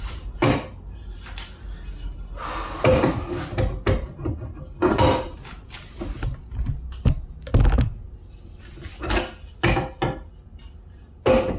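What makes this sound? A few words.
file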